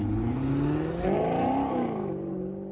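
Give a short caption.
Sports car engine revving hard as the car pulls away.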